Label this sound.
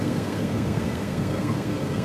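background noise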